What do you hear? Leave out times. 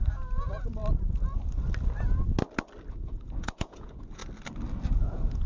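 Geese honking as a flock comes in over the decoys, against a heavy rumble of wind on the microphone.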